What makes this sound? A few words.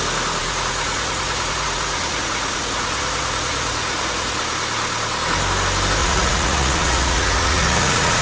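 diesel engine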